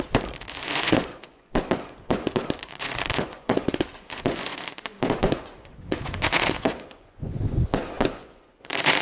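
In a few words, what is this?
fireworks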